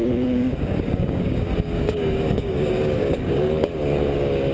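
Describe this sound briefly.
1985 Honda CR500's 500 cc two-stroke single-cylinder engine under way off-road, revving up and down over and over as the throttle is opened and closed.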